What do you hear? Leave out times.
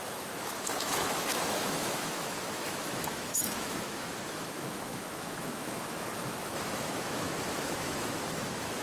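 Steady rush of sea water washing around shore rocks.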